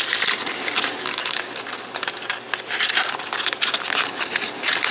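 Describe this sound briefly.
Origami paper crinkling and rustling under the fingers as it is folded and creased, in irregular crackly bursts.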